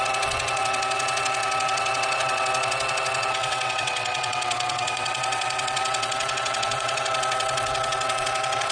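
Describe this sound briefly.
Kitchen Mama electric can opener running on a can of black beans, its motor whining as it cuts around the lid.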